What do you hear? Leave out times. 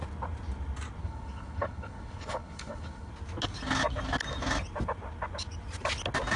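A hammer striking a wooden block held against a cylinder mower's drive sprocket, tapping the tight sprocket onto its keyed shaft.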